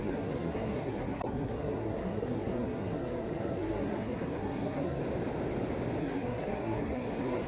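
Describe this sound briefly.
Steady wind rumbling on the microphone, mixed with the wash of breaking surf.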